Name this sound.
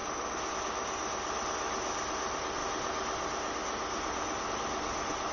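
diesel locomotive engine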